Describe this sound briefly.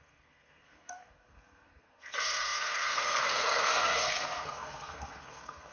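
Jaggery syrup poured through a metal strainer into a pot of hot cardamom-tempered oil.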